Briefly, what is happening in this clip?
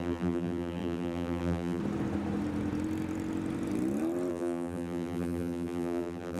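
Decorated trucks driving past with their engines running. The engines are revved.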